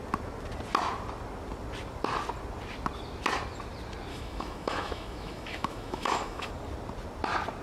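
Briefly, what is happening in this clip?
Tennis ball struck by rackets in a steady baseline rally on a hard court.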